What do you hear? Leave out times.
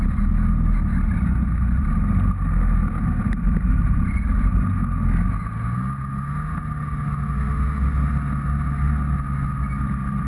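Turbocharged 2013 Polaris Dragon snowmobile's two-stroke engine running hard under way.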